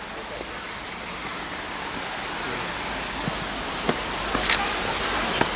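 Steady rushing of a stream flowing nearby, slightly louder as it goes on, with a few light clicks in the second half.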